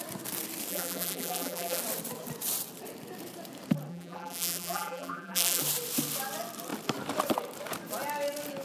North Ryde NSW, Australia - Lunch Room
Sounds in a work lunchroom. People talking - different accents, sounds of unwrapping biscuits and preparing lunch, one person singing.
New South Wales, Australia, 18 July 2013, ~14:00